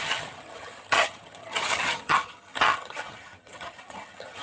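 Plastic wrapping and packing material rustling and crunching as it is handled, with four louder crunches over the first three seconds and softer rustling in between.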